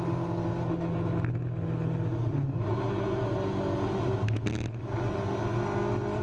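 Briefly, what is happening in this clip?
Honda 1600 four-cylinder race engine running hard under load, heard from inside the stripped cabin. The engine note holds fairly level, with a few short breaks and downward steps in pitch as the gears change.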